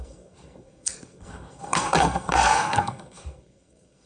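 Small craft scissors snipping a strand of yarn with one sharp click about a second in, followed by a second or so of light clicking and rustling as the scissors and yarn are handled.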